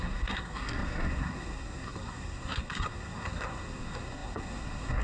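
Scattered dry clicks and taps at a wooden bird feeder, the loudest about half a second in: a European greenfinch cracking sunflower seeds on the seed tray and small tits landing on the wooden perch. A short rustle comes near the end.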